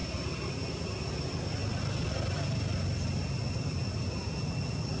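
A distant engine drones low and steady, growing slowly louder, over a constant high-pitched insect whine.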